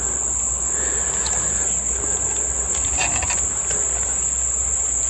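Steady high-pitched chorus of insects, one unbroken buzz, with a few faint clicks.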